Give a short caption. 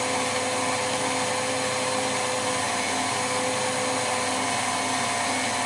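KitchenAid Artisan stand mixer running at low speed, its wire whip beating sponge cake batter, with a steady motor hum that holds an even pitch.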